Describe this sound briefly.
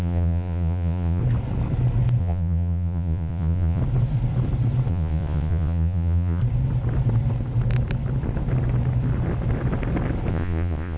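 Wind buffeting an action camera's microphone on a road bike moving at speed, over the low steady rumble of tyres on asphalt.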